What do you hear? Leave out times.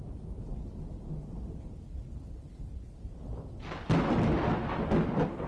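Thunder during a storm.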